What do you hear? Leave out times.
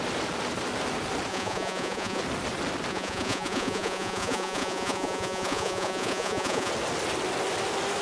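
Honda CBR600RR inline-four sport bike engine at speed on track, heard on board under a heavy rush of wind noise.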